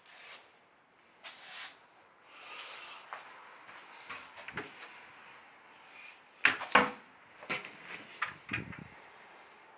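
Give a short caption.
Kitchen drawers and cupboard doors being opened and shut by hand, with the contents clattering.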